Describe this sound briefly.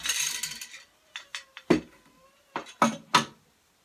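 Wooden clicks and knocks from a rigid heddle loom being worked.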